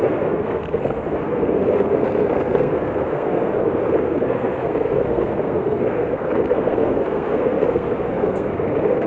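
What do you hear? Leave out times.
Steady rushing wind and road noise on a moving bicycle's camera, with motor traffic in the lanes beside the bike path.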